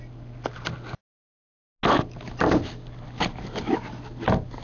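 Sharp taps and knocks of a cardboard trading-card box being opened by hand, its seal cut with a small knife and its lid worked off. The sound drops out completely for about a second, just after a second in.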